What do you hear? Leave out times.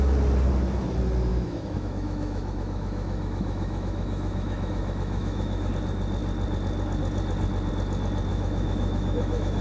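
Snowcat's diesel engine running, its pitch wavering up and down.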